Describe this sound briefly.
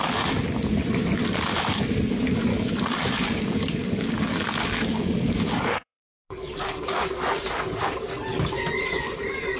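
Hands swishing and squeezing chopped mustard greens in a steel bowl of water, with uneven splashing and dripping.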